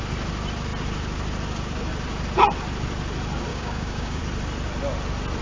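A police dog, a Belgian Malinois, gives one short bark about two and a half seconds in, over a steady low rumble.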